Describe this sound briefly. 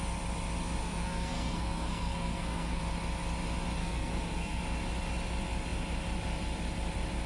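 Off-road 4x4's engine running steadily with a constant low drone and no revving.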